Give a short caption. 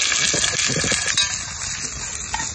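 Steak sizzling and frying in a black iron pot over a campfire, a steady hiss.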